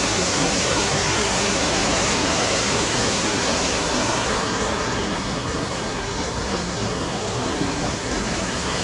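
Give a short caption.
Rushing white water of the Krimml falls and the fast mountain river below them.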